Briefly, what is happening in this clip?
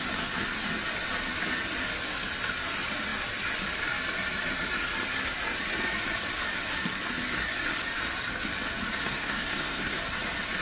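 Märklin H0 model locomotives running on three-rail metal track: the motor whirs and the wheels rattle along the rails in a steady hiss.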